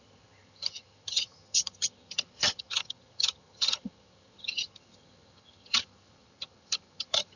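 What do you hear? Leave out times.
Snap-off utility knife blade cutting and scraping masking tape off a bayonet blade at its crossguard. The sound is a run of irregular sharp clicks and short scrapes.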